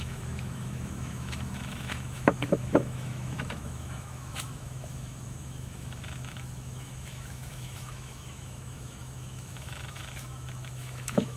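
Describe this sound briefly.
A few sharp taps and clicks of small bowls and a spoon against a stainless-steel mixing bowl while seasonings are tipped in.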